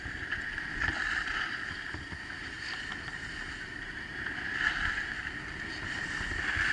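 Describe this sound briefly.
Skis hissing and scraping over packed snow, swelling and fading with each turn, over a low wind rumble on the microphone.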